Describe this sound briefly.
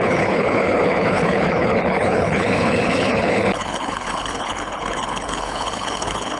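Electric ducted fan of an E-flite F-15 64mm jet running steadily at part throttle, a loud even rushing whir heard right on the airframe, with faint whistles rising and falling now and then.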